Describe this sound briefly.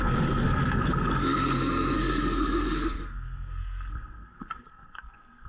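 Scuba diver breathing underwater through a regulator.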